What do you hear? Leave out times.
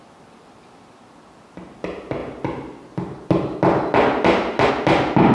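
A hammer driving a fine finishing nail through a carpet tile into the wall.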